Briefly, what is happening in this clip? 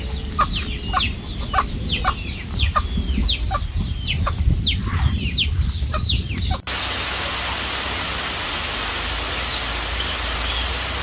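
Poultry calling: a fast run of short, high peeps, each falling in pitch.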